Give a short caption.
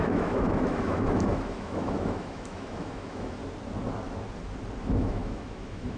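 Thunder.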